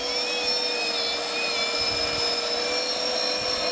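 Electric ducted fans of the SUXR RC VTOL jet model running at hover power: a steady high whine over a strong rush of air, with a few of the higher tones wavering slightly in pitch during the first second and a half.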